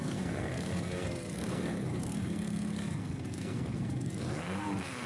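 Off-road trail motorcycle engines running, revved twice so the pitch swells up and falls back, about half a second in and again near the end.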